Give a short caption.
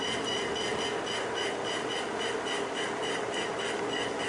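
Small robot's electric drive motors running under line-following control: a steady whine broken by many irregular clicks as the motors are switched on and off a few steps at a time.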